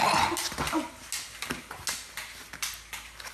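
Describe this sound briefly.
A dog moving close by on a hardwood floor: irregular light clicks and taps of its claws.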